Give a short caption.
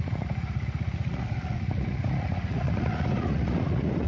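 Trials motorcycle engines running at low revs, with short blips of throttle as the bikes are turned on dirt.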